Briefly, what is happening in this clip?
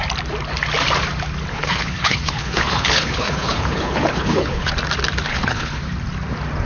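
Water sloshing and splashing against the rocks of a jetty, over a steady low rumble.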